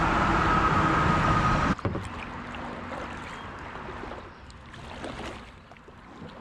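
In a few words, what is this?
kayak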